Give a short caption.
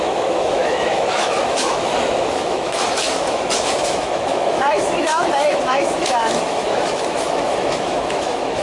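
Interior noise of a moving New York City subway car: a steady rumble of the train running.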